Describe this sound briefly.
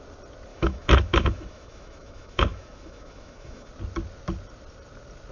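Pileated woodpecker's bill pecking and tapping at sunflower seed on a wooden platform feeder.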